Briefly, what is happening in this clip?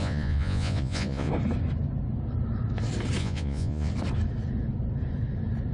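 Glossy magazine pages being handled and turned.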